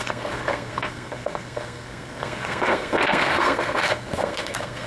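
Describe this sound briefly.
Paper pages of a softcover coloring book being turned and pressed flat by hand.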